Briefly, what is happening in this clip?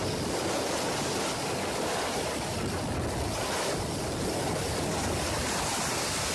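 Wind buffeting the microphone of a camera on a moving motorcycle: a loud, steady rush that buries the bike's engine and tyre noise.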